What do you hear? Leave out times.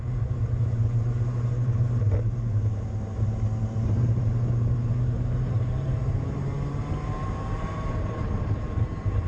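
Cadet kart engine heard onboard at racing speed.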